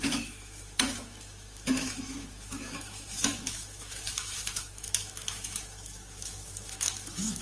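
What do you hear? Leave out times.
Egg-coated bread frying in margarine in a non-stick pan, sizzling, while a metal spatula scrapes and knocks against the pan as the bread is folded, turned and lifted out.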